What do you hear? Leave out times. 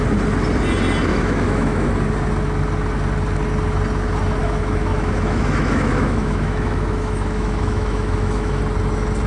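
Diesel engines of mobile cranes running in a steady low drone during a tandem lift.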